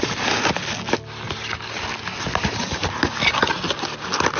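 Bubble wrap and card packing crinkling and rustling as they are handled in a cardboard box, with a few sharp clicks, the loudest a little after three seconds in.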